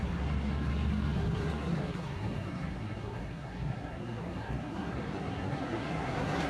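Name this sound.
vehicle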